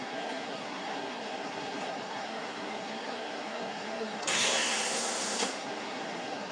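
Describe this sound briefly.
Rossi TC205 AC/DC inverter TIG welder's AC arc on aluminium: two brief sputters as it tries to strike.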